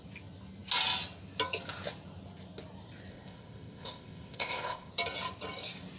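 Long metal spatula stirring and scraping in a large iron wok of steaming, boiling palm-juice mixture, in several short bouts. The loudest scrape comes about a second in.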